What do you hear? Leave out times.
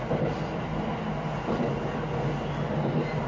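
JR East 701 series electric train running along the track, with a steady hum and frequent clicks of the wheels over rail joints.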